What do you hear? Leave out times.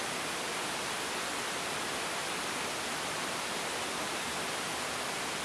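Small river waterfall pouring over rocks in a steady, even rush of water.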